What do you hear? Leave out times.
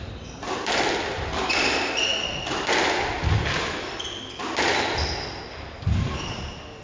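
Squash rally: the ball's repeated sharp smacks off rackets and the court walls come at an uneven pace. Short high squeaks of shoes on the wooden floor run between the hits.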